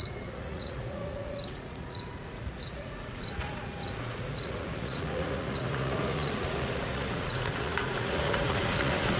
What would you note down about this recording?
This take was made from inside the house, through the window. Crickets, voices, cars and a violin heard from about 40 meters.